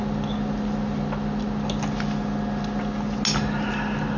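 Steady low hum over faint background noise, with a few faint ticks and one sharp click about three and a half seconds in.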